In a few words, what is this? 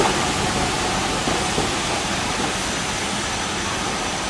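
steam locomotive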